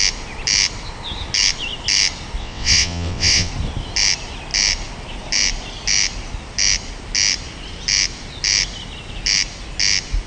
Soundscapes > Nature
CORNCRAKE and other night birds 5
corncrake and other night birds recorded with Zoom H1n